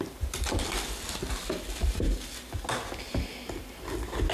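Shrink-wrapped box of trading cards being handled and its plastic wrap slit with a knife: irregular taps and knocks with short crinkling of the plastic.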